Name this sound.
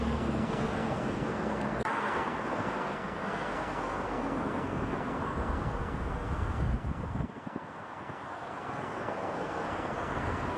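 jet engine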